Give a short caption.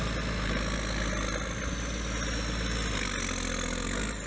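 The Case A504BDT six-cylinder turbo diesel of a 1977 Case 1570 tractor idling steadily. A faint high whistle drifts up and down through much of it.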